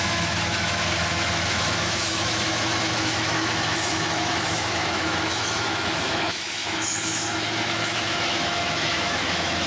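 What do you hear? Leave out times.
A diesel-hauled freight train approaching and passing.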